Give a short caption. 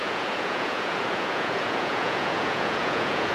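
Steady rush of flowing creek water, growing slightly louder.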